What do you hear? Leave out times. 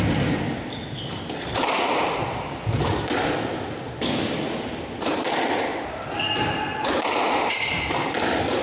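Squash rally.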